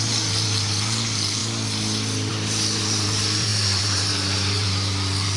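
Motorcycle engine running at fairly steady revs, its note wavering slightly as the bike is ridden slowly in circles, with a steady hiss above it.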